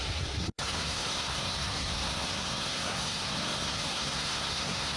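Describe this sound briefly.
Waterfall pouring over a low stone weir into a rocky pool: a steady rushing of falling water.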